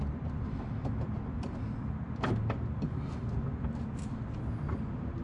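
Light metal clicks and knocks from fasteners being fitted by hand on the rear fender bracket inside the wheel well, scattered, with a small cluster about two seconds in. A steady low hum runs underneath.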